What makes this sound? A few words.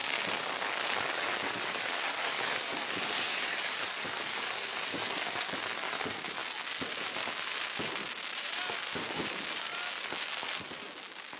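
firecrackers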